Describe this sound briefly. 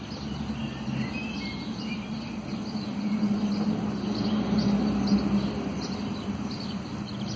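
Outdoor ambience with birds chirping.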